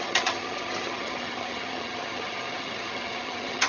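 A heater running with a steady hum made up of several steady tones. It is switched off with a sharp click near the end, and the hum then dies away.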